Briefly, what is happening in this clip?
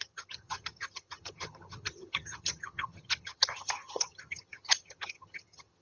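Close-miked chewing and mouth smacking as chicken masala curry and laccha paratha are eaten by hand, with many short clicks.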